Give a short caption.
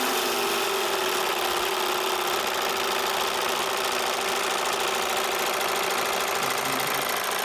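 Small model steamboat steam engine running fast and steadily with a rapid mechanical chatter and a steady hiss of steam, on a dry test out of the water.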